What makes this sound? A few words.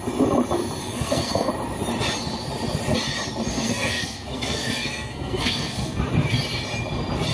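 passenger train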